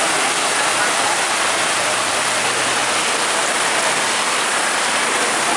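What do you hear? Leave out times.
Heavy tropical downpour, a dense steady hiss of rain on the road, with bus tyres swishing through standing water as buses drive past.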